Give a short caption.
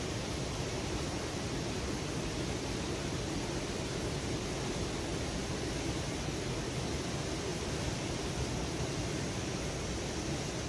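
A river running high in spring flood, a steady rush of fast water.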